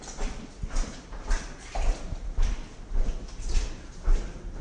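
Footsteps of someone walking at a steady pace through a mine tunnel, a little under two steps a second.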